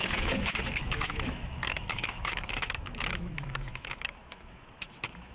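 Car collision heard from inside the vehicle: loud clattering and repeated knocks for about four seconds that die away, with a falling engine note. Near the end it cuts abruptly to a steady hum of engine and road noise.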